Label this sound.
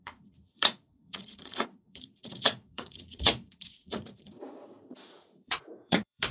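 magnetic balls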